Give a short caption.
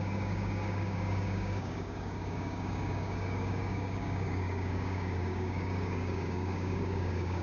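Shantui DH17C2 bulldozer's diesel engine running steadily while the dozer works, with a heavy low drone.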